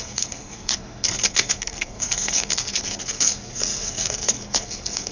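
Small headphone packaging being handled and opened by hand: an irregular run of quick, sharp crackles and clicks.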